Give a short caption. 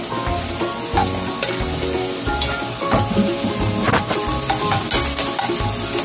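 Sliced onion and chopped garlic sizzling as they fry in a large pot, stirred with a spatula.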